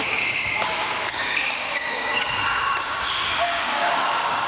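Badminton rackets striking shuttlecocks in sharp, irregular hits across several courts, with shoes squeaking on the court floor and players' voices echoing in a large hall.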